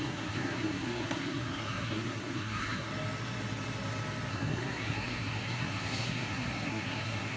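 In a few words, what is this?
nail gun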